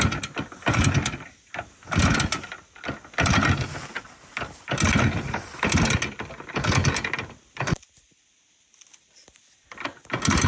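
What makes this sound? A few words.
motorcycle engine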